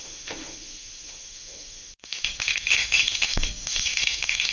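Cumin and mustard seeds sizzling in hot oil in a kadhai while being tempered for a tadka. A soft steady sizzle cuts out briefly about two seconds in, then comes back louder, full of quick crackling pops as the seeds splutter, with one loud thump about three and a half seconds in.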